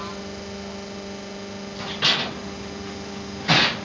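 QT4-15 hydraulic concrete block-making machine running: a steady hum from its hydraulic power unit, broken twice by short, harsh bursts of noise, about two seconds in and again near the end, as the machine works through its cycle.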